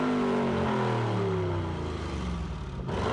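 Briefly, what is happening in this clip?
Audi RS6 C8's twin-turbo 4.0-litre V8 running loud through an Akrapovic full exhaust with stage 2 tune.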